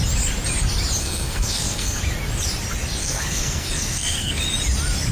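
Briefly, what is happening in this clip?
Many birds chirping in short, high calls over a low outdoor rumble.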